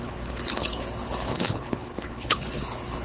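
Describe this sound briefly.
Someone chewing a dried, crunchy scorpion with the mouth, making scattered small crunches and clicks at irregular intervals over a steady low hum.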